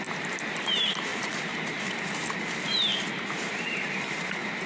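Short, faint, high animal chirps that fall in pitch, repeating about every two seconds, with softer rising-and-falling whistles between them and a single click near the end, over a steady low hiss.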